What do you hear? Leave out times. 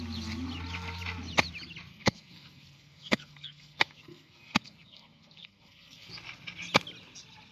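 Farmyard sounds.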